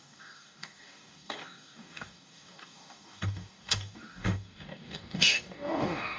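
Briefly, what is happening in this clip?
Irregular metal clinks and knocks as spring-compressor hooks and their threaded rods are handled and fitted against a strut's coil spring.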